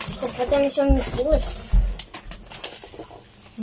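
Voices talking briefly in the first half, over the crinkle and rustle of plastic sweet wrappers and a foil snack bag being handled and opened: a run of small crackling clicks.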